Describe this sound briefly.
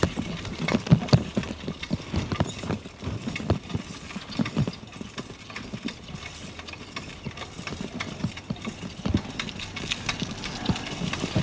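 Bicycle rattling and clicking as it rolls over a rough concrete lane, with irregular knocks throughout.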